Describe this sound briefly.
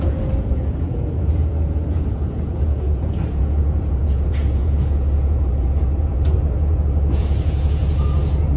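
Orion VII NG city bus heard from inside the cabin. The engine idles.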